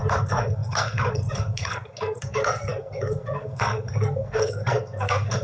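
A metal utensil beating raw egg mixture in a ceramic bowl: faint, quick clinks against the bowl, about three a second and a little uneven.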